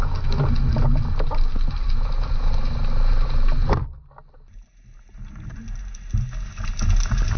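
Underwater noise picked up by a camera in a waterproof housing: a low rumble of water with dense crackling and clicks. It cuts off suddenly about four seconds in, then builds back up near the end.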